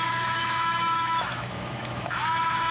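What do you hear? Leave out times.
Electric drive motors and gearboxes of a radio-controlled tracked crawler whining as it drives. It stops and starts several times, the whine rising in pitch each time it spins back up.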